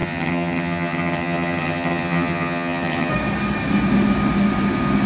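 ÖBB Taurus electric locomotive hauling passenger coaches into a station and slowing toward a stop. Under a low rumble from the wheels, several high whining tones fall slowly in pitch as the train slows. The sound grows a little louder from about three and a half seconds in as the locomotive draws near.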